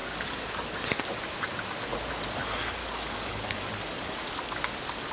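Sealyham Terrier puppies eating and lapping from a plastic bowl: faint scattered clicks and licking noises. A few short high chirps come through now and then.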